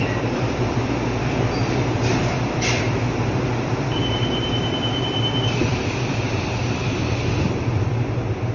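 Taiwan Railways commuter electric multiple unit heard from inside the carriage while running: a steady low rumble of motors and wheels on rail. A thin high whine sounds briefly about four seconds in, with two faint clicks shortly before it.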